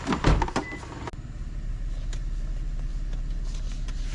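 Paper packet rustling and a low knock, then a car's engine idling steadily, heard from inside the cabin.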